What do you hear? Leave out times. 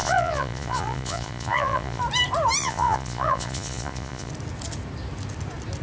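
Newborn puppies whimpering and squeaking as they suckle from their mother.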